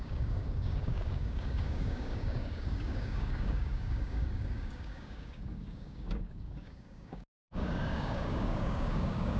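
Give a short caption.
Wind buffeting the microphone of a bike-mounted camera while cycling, a steady low rumble.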